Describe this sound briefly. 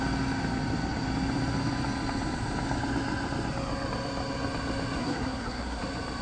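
Caterpillar D7R crawler dozer's diesel engine running steadily as the machine tracks away, slowly growing fainter.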